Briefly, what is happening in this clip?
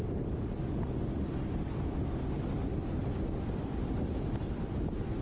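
Bass boat's outboard motor accelerating.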